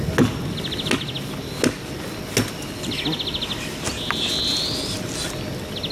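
Axe chopping into a felled birch log: a steady run of sharp blows about three quarters of a second apart, then a pause and one lighter blow about four seconds in.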